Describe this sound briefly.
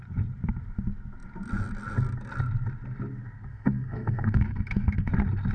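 DN iceboat's steel runners rumbling over the ice with the hull vibrating.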